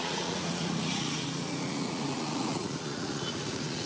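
Steady outdoor background noise of distant road traffic, with a low engine drone growing louder from about half a second in and fading near three seconds.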